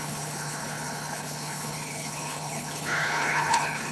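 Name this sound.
bird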